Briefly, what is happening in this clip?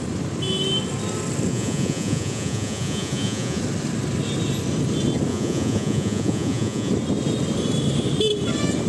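Busy city traffic heard from a moving motorcycle: a steady rumble of engines and road noise, with short vehicle-horn toots several times.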